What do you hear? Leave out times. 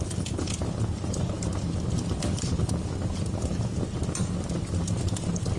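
Wood logs burning in an open fireplace, crackling with irregular sharp pops over a low steady rumble.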